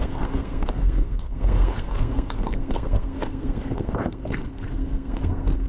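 Close-miked mouth sounds of biting into and chewing a soft wrapped food roll: wet smacks and irregular small crackles.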